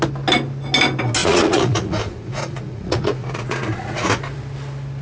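Tools and small hard objects clinking, knocking and being shifted around on a cluttered workbench while someone rummages for a tool: a dozen or so sharp knocks, with a longer scraping, rustling stretch about a second in.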